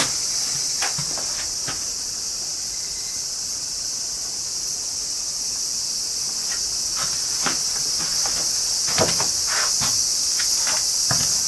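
Steady high chirring of insects throughout, with scattered footsteps, knocks and creaks on the hallway's worn floor; the sharpest knock comes just after the start.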